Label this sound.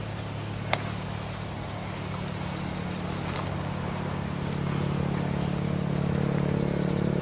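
engine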